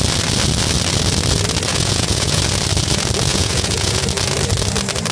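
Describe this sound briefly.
Brothers Fireworks 'Oversize Load' fountain burning: a steady rushing hiss of spraying sparks, thick with rapid crackling.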